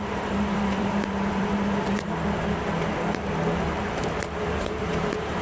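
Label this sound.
camera dial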